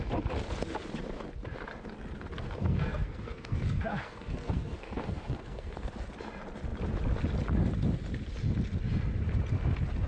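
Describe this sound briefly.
Mountain bike riding fast down a leaf-covered forest dirt trail: tyres rolling over dirt and leaves, with short knocks and rattles from the bike over bumps.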